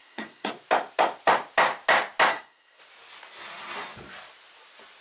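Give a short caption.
A hammer tapping on pine floorboards in quick runs.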